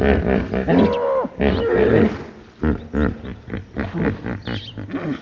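Hippopotamuses in the river calling with a run of grunting honks, loudest in the first half and fading toward the end.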